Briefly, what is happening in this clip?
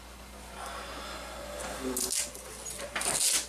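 Hands handling balsa wing parts and tools.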